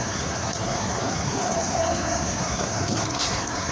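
Steady outdoor background noise with a steady hum. About three seconds in comes a short thump and a few clicks as a car door is opened.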